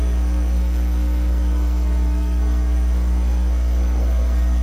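Steady electrical mains hum, a low buzz with a stack of even overtones, with nothing else heard over it.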